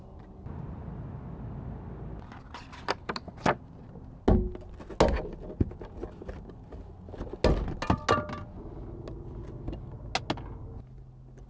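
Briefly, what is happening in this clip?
Sharp plastic clicks and snaps from a Toyota 4Runner's overhead dome light as its switch is pressed and its lens housing handled, coming irregularly, about fifteen in all, over a faint low hum.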